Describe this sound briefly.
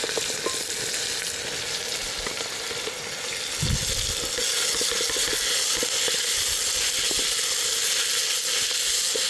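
Sliced onions frying in hot oil in an open pressure-cooker pot over a wood fire.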